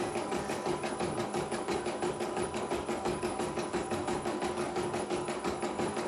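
CNY E900 portable computerised embroidery machine stitching a design, its needle strokes coming in a rapid, even rhythm over a steady motor hum. It is running very smoothly.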